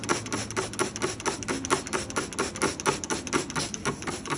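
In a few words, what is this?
rubbing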